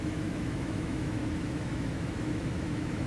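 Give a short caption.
Steady airliner cabin noise while taxiing in after landing: the jet engines at idle and the cabin ventilation, a constant hum under an even rushing hiss.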